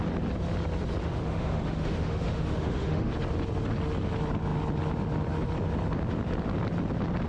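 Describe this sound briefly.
Sportbike engine heard from the rider's seat, its pitch rising and falling as it pulls away through the gears.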